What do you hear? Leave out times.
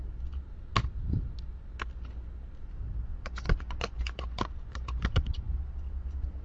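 Computer keyboard typing, faint, in short irregular runs of keystrokes with pauses between, over a faint low hum.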